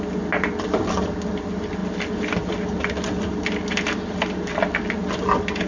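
Fresh green beans being tossed and stirred with chopped cashews in a nonstick frying pan: scattered crisp clicks and ticks of beans and utensil against the pan, with one sharp knock about half a second in, over a steady low hum.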